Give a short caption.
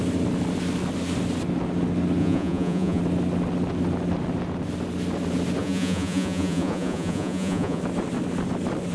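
Speedboat engine running steadily at speed, with a hum of several steady tones under the rush of wind on the microphone and water against the hull.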